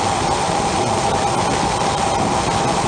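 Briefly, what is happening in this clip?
Propane forge burner with a Hyper Force annular air-jet nozzle firing full on: a loud, steady rushing roar of gas and forced air burning, with a steady mid-pitched whistle running through it.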